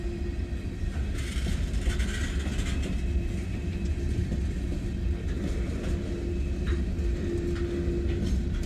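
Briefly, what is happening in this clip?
Freight cars of a manifest train rolling past close by: a steady rumble and clatter of steel wheels on the rails.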